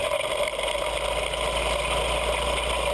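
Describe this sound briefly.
Mini bike's small engine running steadily under way.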